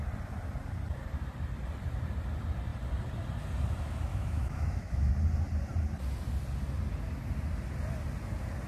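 Water fountain splashing steadily, with a low rumble underneath that swells about four and a half seconds in.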